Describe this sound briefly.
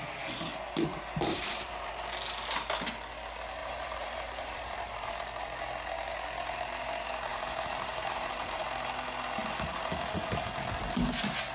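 Homemade Rube Goldberg machine running: a small electric motor whines steadily with a ratcheting, geared sound.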